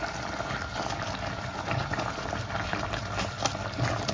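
Coconut milk with chicken boiling in a wok, a steady bubbling with many small pops.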